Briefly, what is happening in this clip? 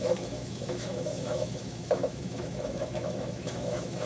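Ground corn frying in melted butter in a pot, sizzling steadily while it is stirred with a wooden spoon.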